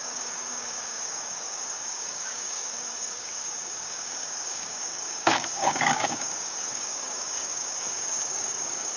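Steady high-pitched chorus of insects. About halfway through there is a sharp knock, followed by a brief clatter.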